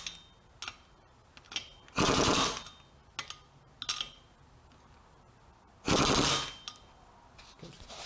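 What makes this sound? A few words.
impact wrench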